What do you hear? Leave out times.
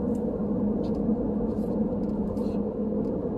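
Steady engine and road noise heard inside a moving car's cabin: an even low hum, with a few faint ticks.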